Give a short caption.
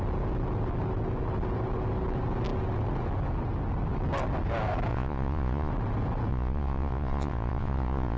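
Steady low rumble of a car heard from inside the cabin.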